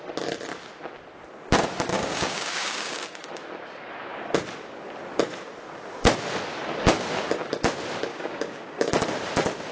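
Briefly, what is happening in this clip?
A 200-shot, 20 mm consumer fireworks cake (Earth Tremor) firing in rapid succession: launches and bursting reports one after another, at times merging into a dense, continuous rush.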